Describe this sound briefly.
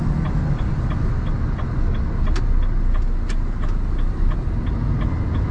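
Renault T480 truck's diesel engine and tyre rumble heard inside the cab while driving and pulling up to highway speed, the engine note shifting as it goes through the gears.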